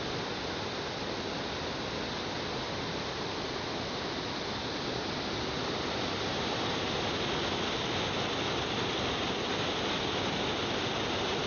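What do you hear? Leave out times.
A garden waterfall gives a steady rush of falling water.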